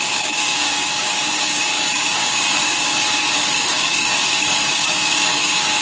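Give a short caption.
Horizontal band sawmill running and sawing lengthwise through a large log as the carriage feeds it into the blade: a steady, loud mechanical whine over dense noise.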